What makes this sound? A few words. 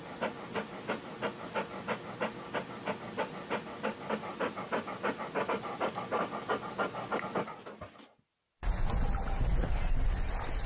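dog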